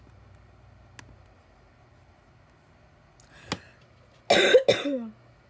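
A person coughing twice in quick succession about four and a half seconds in, the second cough trailing off in a falling voiced tone, after a few faint clicks.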